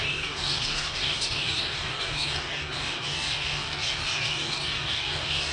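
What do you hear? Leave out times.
Many budgerigars chattering, chirping and squawking together in a dense, continuous chorus.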